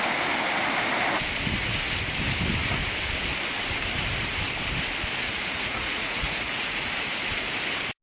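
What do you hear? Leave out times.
Bigar waterfall and its stream rushing and splashing over rocks in a steady, even roar of water.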